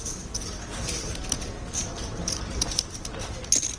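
Poker chips clicking together over and over as a player handles a stack of them, in quick irregular small clicks, over a low background hum.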